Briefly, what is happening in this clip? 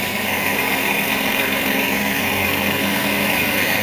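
Mercedes-Benz Citaro facelift city bus idling while stationary at the stand, its rear-mounted diesel engine giving a steady low hum.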